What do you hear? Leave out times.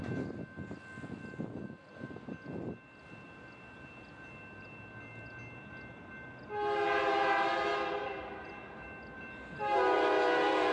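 BNSF freight locomotive's air horn sounding a grade-crossing signal as the train approaches: two blasts, a short one.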